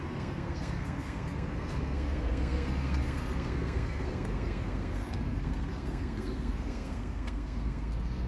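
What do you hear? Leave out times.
City street traffic noise: a steady hum of passing vehicles.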